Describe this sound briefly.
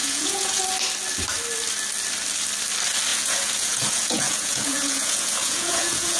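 Fried instant noodles sizzling in a nonstick frying pan over a gas flame as they are stirred and turned with a plastic spatula.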